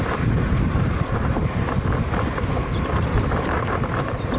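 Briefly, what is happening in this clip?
Wind and road noise picked up by a camera on a moving bicycle, with a steady hum underneath in the first part.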